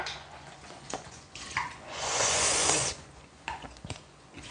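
Eating sounds over a bowl of clam kalguksu: a few soft clicks and, about halfway through, a louder wet, hissing noise lasting about a second.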